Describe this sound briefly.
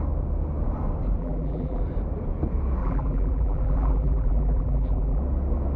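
Car interior engine and road noise picked up by a dashcam while driving.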